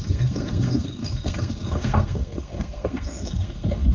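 Sheep feeding at a wooden hay trough: rustling hay and low thuds of hooves and bodies, with a sharp knock about two seconds in and another near the end. A run of small, high, falling chirps sounds throughout.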